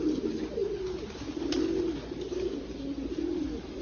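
Racing pigeons in a loft cooing: a steady run of low, wavering coos.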